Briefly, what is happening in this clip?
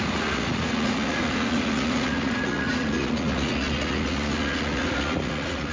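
Road noise inside a moving vehicle's cab: a steady drone of engine and tyres on a concrete road.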